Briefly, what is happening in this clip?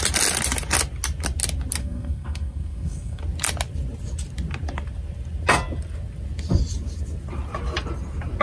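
Handling noises of small objects.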